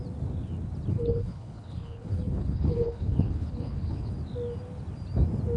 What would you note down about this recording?
no idea what sort of animal makes the continuous, pulsating, whining sound. it stopped immediately as i made a step forward and got back on sounding again as i back retreated. a military helicopter mixes in later in the recording.